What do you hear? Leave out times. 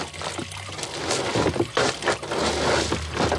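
Water pouring and trickling into a plastic tub from a hose, with a faint steady hum beneath.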